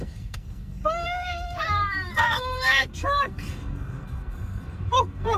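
A run of short, high-pitched children's calls and squeals, several in a row, over the low steady rumble of a moving car heard from inside the cabin.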